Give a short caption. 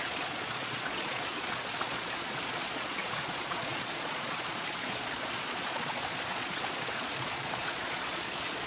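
Waterfall, several cascades pouring into a plunge pool: a steady, even rush of falling water, heaviest in the hissing high end, with no let-up.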